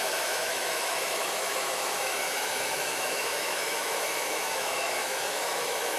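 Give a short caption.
Large handheld hair dryer switched on and running steadily, blowing wet acrylic paint across a canvas in a Dutch pour to spread it into petals.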